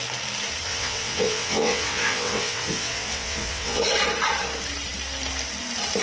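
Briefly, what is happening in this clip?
Potato slices and onions frying with a steady sizzle in a metal pot.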